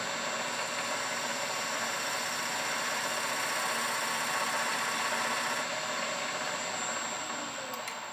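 Wood lathe running steadily with a thin high whine over its hum, then spinning down near the end.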